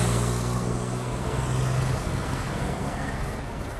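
A motor vehicle's engine running with steady low tones and road hiss, loudest at the start and slowly fading.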